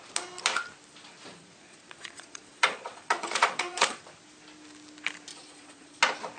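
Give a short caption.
Stud welder gun spot-welding pull studs onto the bare steel of a 1966 Ford Mustang's roof panel: four groups of short sharp snaps over a faint steady hum.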